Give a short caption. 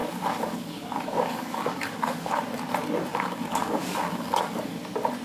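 Yellow plastic spatula stirring foaming soap and glue in an enamel bowl, with many small irregular clicks and crackles.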